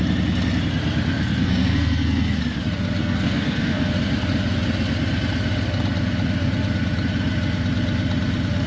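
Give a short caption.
Harley-Davidson Breakout 117's Milwaukee-Eight 117 V-twin running through Vance & Hines Eliminator 300 slip-on exhausts.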